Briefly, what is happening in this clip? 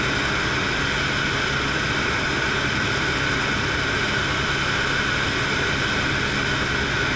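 Helicopter in cruising flight heard from inside the cabin: a steady drone of engine and rotor, a constant hiss with a few steady tones held throughout.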